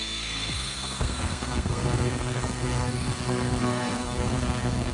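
Angle grinder with a thin cut-off wheel running at full speed with a steady high whine, cutting into stainless steel tubing that is filled with water and capped under pressure.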